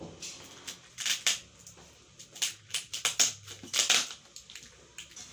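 Scissors cutting open a parcel's packaging: a run of short, irregular snips and crinkles, loudest around the middle.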